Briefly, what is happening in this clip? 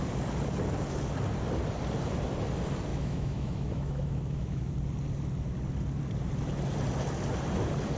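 Sea waves washing against breakwater rocks.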